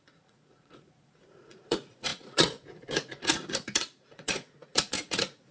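A metal meter locking ring being worked around the rim of an electric meter and its socket: a run of irregular clicks and scrapes beginning about one and a half seconds in.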